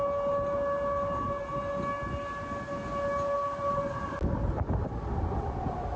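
Air-raid siren sounding: a steady held tone, then, after a sudden change about four and a half seconds in, a wail that slowly sinks and rises again in pitch, over a low rumble of wind and street noise. It signals an air-raid alert.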